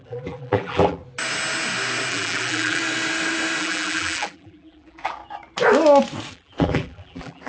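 Milwaukee cordless drill running steadily for about three seconds as it bores up into the desk's underside, with a knock just before and a few clicks and knocks afterwards as the drill and parts are handled.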